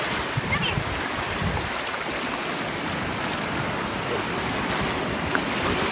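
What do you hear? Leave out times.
Small ocean waves breaking and washing over shallow water at the shore, a steady rushing surf.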